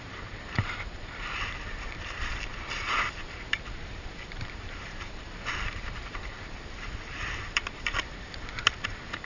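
Skis shuffling and scraping on firm snow in short hisses, with several sharp clicks from a ski pole tapping the snow crust.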